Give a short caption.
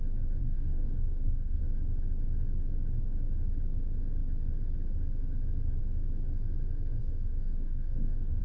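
Nuclear reactor ambience.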